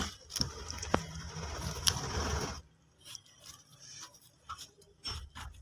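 Hand work on an embroidered leather sandal: scraping and rustling with sharp clicks as a hand tool works the strap, then scattered light clicks and taps as the sandal is handled.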